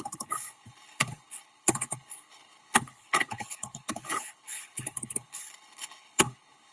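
Computer keyboard being typed on: irregular runs of sharp key clicks with short pauses between words.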